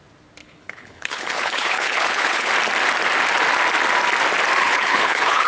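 The last notes of a school string orchestra's final chord fade away. After a short hush, audience applause breaks out about half a second in and swells to full clapping.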